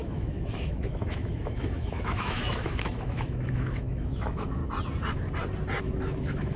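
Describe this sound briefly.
A dog panting, over a steady low hum.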